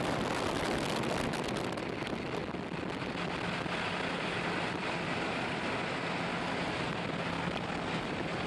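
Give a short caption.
Steady wind rush and road noise from travelling at highway speed.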